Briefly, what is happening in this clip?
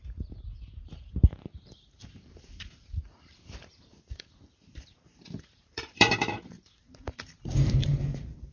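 Footsteps on dry dirt with small scattered knocks.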